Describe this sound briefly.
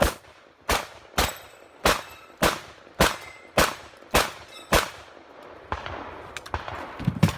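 Shotgun fired at steel targets in strings of shots.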